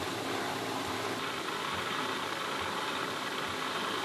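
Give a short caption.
Steady noise of tofu-factory machinery, changing abruptly several times: first a steady hum.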